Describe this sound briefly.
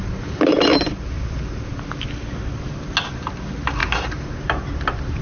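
Scattered clicks and light clinks of hands working the battery wiring and bullet connectors under an e-bike's down tube.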